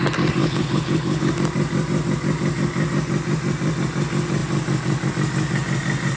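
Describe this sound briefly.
Kawasaki Balius 250 cc liquid-cooled inline-four engine running steadily at idle, with an even, rapid exhaust pulse.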